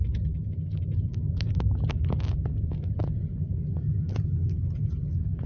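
Steady low rumble of a car's engine and tyres heard from inside the cabin while driving, with scattered light clicks and ticks over it.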